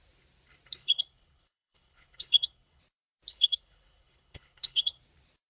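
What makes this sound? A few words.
goldfinch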